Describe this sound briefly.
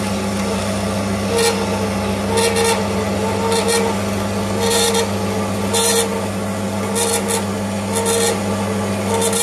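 A small powered metal-cutting saw cutting through a flat mild-steel bar lubricated with cutting fluid.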